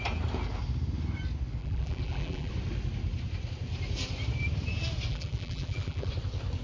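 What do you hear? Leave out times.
Off-road vehicle engines running at low revs while crawling over rock, a steady low rumble with a fast, even pulse.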